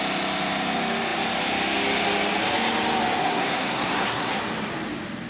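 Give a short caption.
Burnout in a BMW E46 330d: the straight-six turbodiesel revs up and down while the rear tyres spin and squeal on the brick floor, smoking.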